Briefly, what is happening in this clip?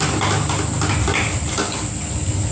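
A chopstick stirring water in a clear plastic cup, tapping the cup's sides in a quick run of light clicks.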